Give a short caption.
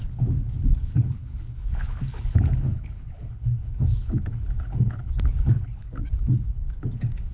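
Water lapping and slapping against the hull of a bass boat, under an uneven low wind rumble on the microphone, with scattered small knocks.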